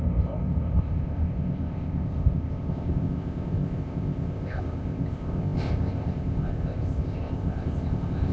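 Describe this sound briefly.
Cabin of an electric passenger train running at speed: a steady low rumble of wheels on rail.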